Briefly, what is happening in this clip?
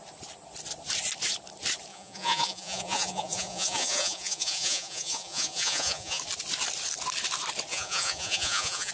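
Glossy slime handled by hand, stretched, squeezed and pushed into a small plastic bottle: a string of sticky crackles, clicks and air pops.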